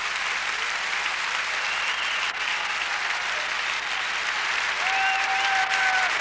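Audience applauding, with one long held cheer from the crowd about four and a half seconds in.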